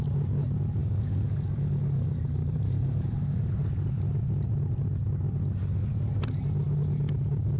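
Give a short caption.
Boat engine running steadily at low speed, a loud continuous low rumble.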